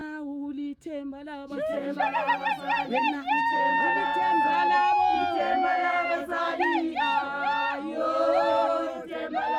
outside the Hall, Matshobana, Bulawayo, Zimbabwe - We are so happy to see you...
two good-bye songs : “we are so happy to see you…” and
“taxi man, take me home…!”
You can find the entire list of recordings from that day archived here: